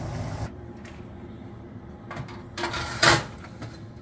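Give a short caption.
Oven door and metal baking tray being handled: a handful of sharp clunks and knocks spread through, over a steady fan hum.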